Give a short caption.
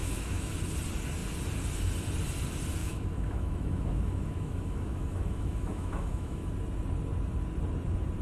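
Gravity-feed paint spray gun hissing steadily with compressed air as it sprays paint.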